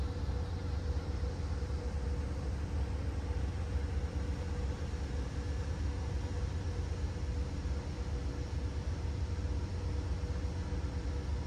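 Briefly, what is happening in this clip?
Amtrak GE P42DC diesel locomotives idling: a steady low engine rumble with a faint steady whine above it.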